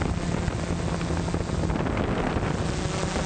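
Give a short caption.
Quadcopter's brushless motors (MultiStar 2212 920kv) and 12-inch carbon-fibre props, heard from the onboard GoPro: a steady buzzing hum mixed with wind rush.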